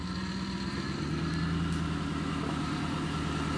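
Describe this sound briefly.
Jeep Grand Cherokee engine pulling under load as it climbs a steep dirt bank.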